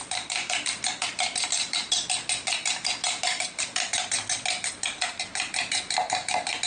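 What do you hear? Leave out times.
Raw egg with chopped onion and spices being whisked fast with a metal utensil in a small stainless steel bowl.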